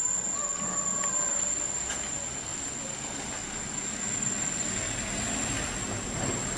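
Outdoor ambience: a steady, high-pitched insect drone over a low background rumble.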